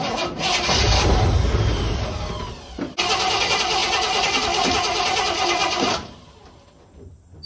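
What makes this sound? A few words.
car engine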